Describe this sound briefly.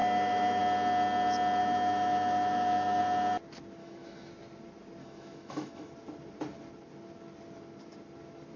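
CNC-converted Optimum 180x300 mini lathe running a threading cycle: a steady electric motor whine, with short higher stepper-motor tones coming and going as the carriage feeds.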